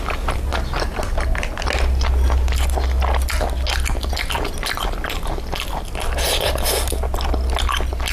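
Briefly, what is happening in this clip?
Close-miked eating of snails in curry: sucking the meat out of the shells and wet chewing.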